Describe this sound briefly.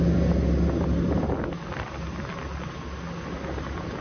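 Mercury outboard motors running steadily at high-speed trolling pace, a deep even engine hum mixed with wind on the microphone and rushing wake water.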